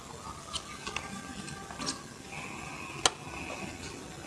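A few light clicks and taps as playing cards and small objects are handled on a table, with one sharper click about three seconds in.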